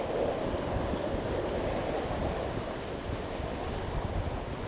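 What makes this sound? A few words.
surf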